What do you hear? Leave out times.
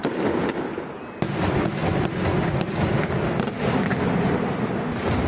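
Daytime aerial fireworks.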